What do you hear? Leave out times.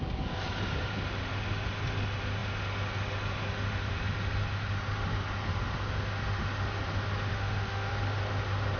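Air hissing out of a car tyre through the bleed valve of a dial tyre-deflator gauge held on the valve stem, lowering the pressure for off-road driving.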